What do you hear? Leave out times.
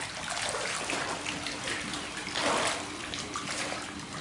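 Water splashing and sloshing in a crowded crocodile pool, with many small irregular splashes as the crocodiles swim and jostle.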